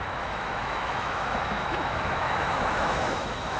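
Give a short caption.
Wind rushing over the microphone while a distant locomotive horn sounds three short two-note blasts.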